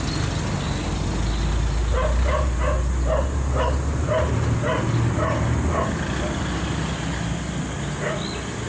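A dog yipping repeatedly, short calls about two or three a second for several seconds, then a couple more near the end, over a low steady rumble.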